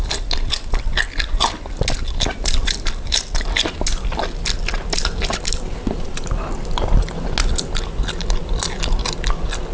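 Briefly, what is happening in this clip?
Wax bottle candy being bitten and chewed close to a clip-on microphone: a steady stream of sharp clicks and crunches as the wax shell breaks between the teeth.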